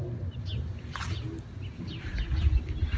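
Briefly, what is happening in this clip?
Small birds chirping: short, high chirps scattered throughout, over a low outdoor rumble.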